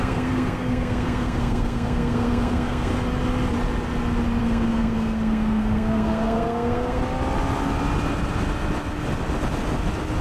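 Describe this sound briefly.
Yamaha YZF-R6's 600cc inline-four engine running at steady high revs while riding, its note rising and easing back a little several times with the throttle. Wind rushes over the microphone underneath.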